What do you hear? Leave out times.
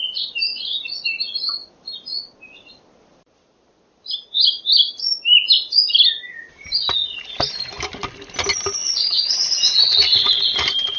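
Small birds chirping.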